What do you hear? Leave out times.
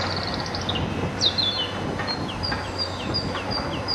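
A songbird singing a run of quick, high whistled notes, many falling in pitch and ending in an evenly spaced series of short notes, over the steady low hum of a tracked excavator's engine running in the distance.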